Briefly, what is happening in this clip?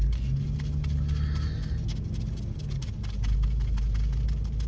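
Low engine and road rumble of a car, heard from inside the cabin while driving.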